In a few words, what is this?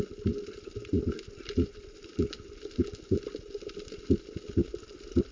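underwater ambience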